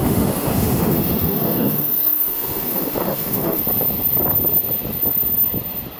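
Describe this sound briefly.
A train running on rails.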